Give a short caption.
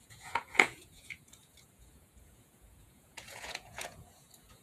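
Small clicks, taps and light rustling of plastic nail-product containers and cellophane packaging being handled and set down.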